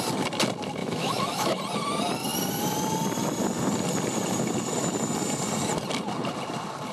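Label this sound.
RC car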